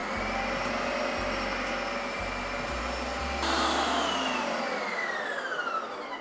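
Ninja CREAMi ice cream processor running its Lite Ice Cream program, its blade motor whining as it spins down through a frozen pint. The whine holds steady, jumps louder about three seconds in, then falls in pitch as the motor winds down near the end of the processing cycle.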